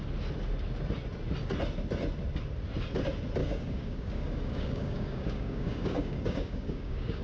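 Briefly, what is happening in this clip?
Passenger coaches of a departing long-distance train rolling past close by. The wheels clatter over the rail joints in a steady clickety-clack over a low rumble.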